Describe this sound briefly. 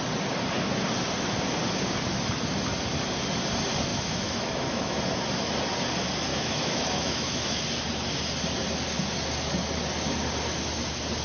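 InterCity 125 (HST) diesel train running past and away.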